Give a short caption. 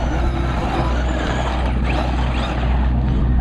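Radio-controlled short-course truck driving and spinning its wheels on loose dirt, over a steady low rumble.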